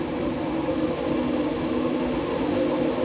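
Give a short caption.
LNER InterCity 225 electric train, Mark 4 coaches hauled by a Class 91 locomotive, running past with a steady rumble of wheels on the rails.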